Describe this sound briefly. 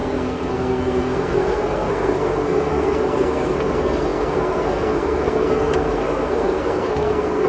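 A loader's engine running steadily.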